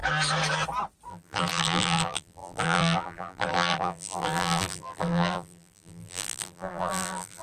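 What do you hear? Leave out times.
Pig grunting.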